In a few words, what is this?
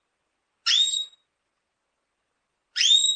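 canary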